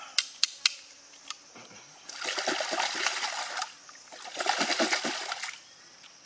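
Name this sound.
water splash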